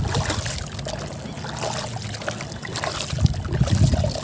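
Hands squeezing and kneading soft wet cement slurry in a bucket of water: squelching and sloshing, with water trickling off, and heavier low sloshes in the second half as the paste is scooped up.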